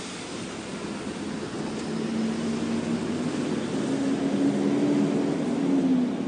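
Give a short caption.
Road traffic on a city street: a steady hum of tyres and engines that grows louder as a city bus drives past.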